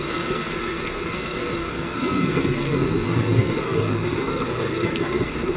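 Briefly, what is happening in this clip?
Scuba diving heard underwater: a steady watery hiss.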